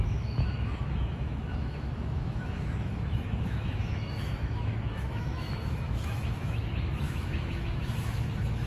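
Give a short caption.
Outdoor garden ambience.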